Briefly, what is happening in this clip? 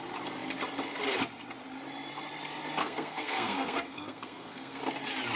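Black & Decker electric juicer motor running while carrot and cucumber pieces are pushed through it and shredded. Its hum drops in pitch and recovers each time a piece loads it.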